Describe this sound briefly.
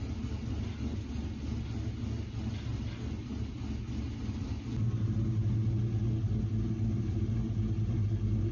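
The V8 of a 1973 Camaro restomod running through a three-inch Hooker Blackheart exhaust, with a steady deep note.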